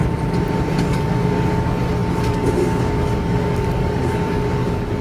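Airbus A320 cabin noise while taxiing: the jet engines idling, with a steady whine over a low rumble.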